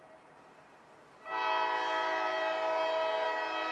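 Air horn of a CSX GE Evolution-series (GEVO) locomotive leading a grain train, sounding for a road crossing: one long blast of several notes together that starts about one and a half seconds in and holds to the end.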